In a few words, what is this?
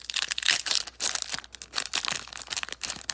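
foil wrapper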